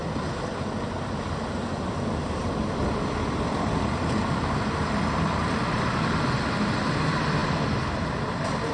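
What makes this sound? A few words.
road traffic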